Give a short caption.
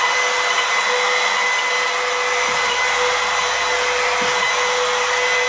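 Compact trim router running with a steady high-pitched whine, its bit cutting across a walnut slab as it is slid back and forth in a router sled to flatten it.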